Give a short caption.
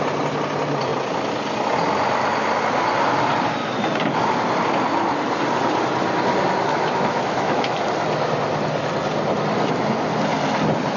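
Diesel engine of a 1995 Mack RD688S tri-axle dump truck running steadily.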